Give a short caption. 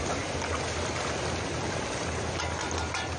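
Steady rush of water flowing and splashing through concrete trout-farm raceways.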